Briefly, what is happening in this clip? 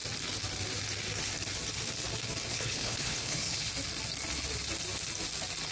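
Semolina-coated, green-masala-stuffed mackerel shallow-frying in hot oil on a tawa: a steady sizzle with fine, continuous crackling.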